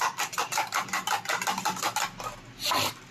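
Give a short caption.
Steel spoon beating a raw egg in a stainless steel tumbler, clinking rapidly and steadily against the metal sides.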